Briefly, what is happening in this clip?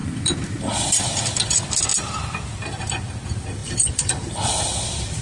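Small metal hardware clinking and clicking as a nut and washer are handled and threaded by hand onto a traction-spring U-bolt.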